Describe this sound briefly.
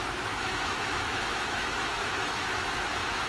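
Steady, even background hiss of room tone, with no distinct events.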